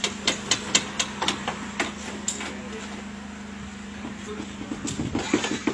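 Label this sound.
speech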